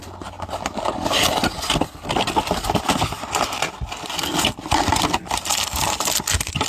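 Plastic shrink-wrap crinkling and cardboard rustling as a football trading-card blaster box is unwrapped and its foil packs are pulled out, with many small irregular clicks and crackles.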